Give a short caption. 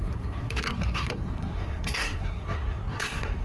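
Air rifle being fired and its action cycled: a series of sharp clicks and clacks, some single and some in quick clusters, over a steady low background rumble.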